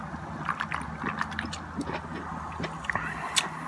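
A person sipping and swallowing sparkling water from a can, heard as small scattered wet mouth clicks and gulps.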